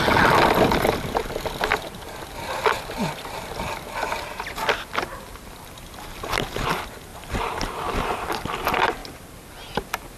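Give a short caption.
Mountain bike rolling along a dirt singletrack: after a quiet start, a steady rustle of tyres and tall grass brushing against the bike, with scattered clicks.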